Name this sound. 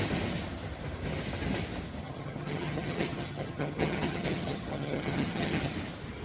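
freight train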